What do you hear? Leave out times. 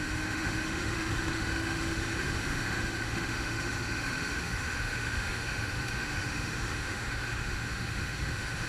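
Dirt bike engine running under steady throttle while riding on a gravel road, its note rising slightly.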